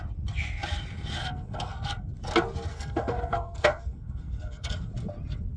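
Rubbing and scraping strokes inside a large metal basin as hands work a cloth around it, short and uneven, over a steady low rumble.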